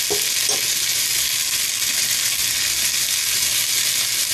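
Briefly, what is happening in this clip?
Salmon pieces and green peppers sizzling steadily in hot oil in a miniature iron wok.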